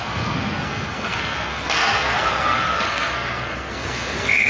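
Ice hockey rink ambience during a game: a steady wash of arena noise with a sharp stick-or-puck knock about two seconds in, and a steady high tone starting near the end.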